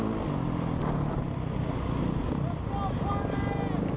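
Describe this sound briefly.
Dirt bike engine running hard over rough ground, its pitch rising and falling with the throttle, heard close up from the bike itself, with other dirt bikes running around it.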